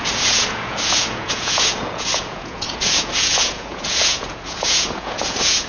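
Broom sweeping a pavement in brisk strokes, each stroke a short bristly swish, about two a second.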